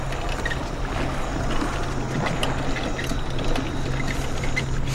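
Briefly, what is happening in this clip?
Wind rushing over the microphone.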